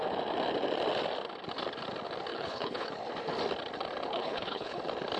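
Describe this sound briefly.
Plarail toy train's small battery motor and gearing running steadily, with its wheels clicking and rattling along plastic track. It is heard from a camera riding on the train.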